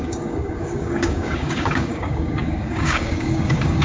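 Boeing 747-400 airliner cabin noise: a steady low rumble and hum, with a few sharp clicks and knocks as overhead bins are opened and bags are pulled out.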